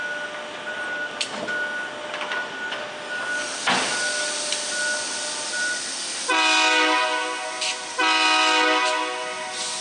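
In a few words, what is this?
train horn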